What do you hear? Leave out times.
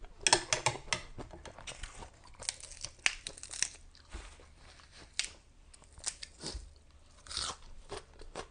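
Close-miked chewing and crunching of a mouthful of kuay jap noodle soup with crispy pork.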